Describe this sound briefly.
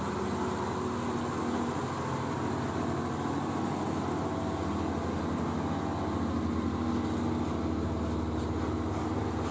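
Hino 500 FM tractor unit's diesel engine running under load as it hauls a heavy trailer up the climb close by, with tyre noise.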